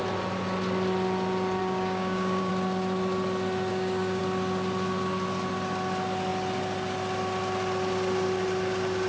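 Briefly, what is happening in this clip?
Altec WC126A wood chipper's Kubota V2203-M diesel engine running at a steady speed.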